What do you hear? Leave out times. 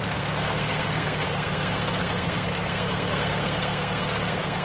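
1956 Ford tractor's four-cylinder engine idling steadily.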